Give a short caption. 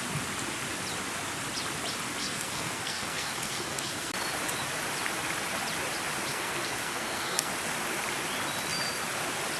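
A small stream running steadily.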